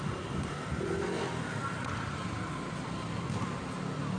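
A volleyball being struck during a rally, with one sharp slap about two seconds in and a few lighter taps, over a steady traffic hum and faint voices.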